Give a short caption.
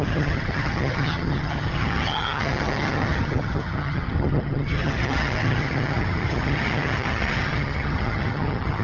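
Steady wind buffeting the microphone over sea water sloshing and lapping in the shallows, with some splashing as a bicycle is pulled up out of the water.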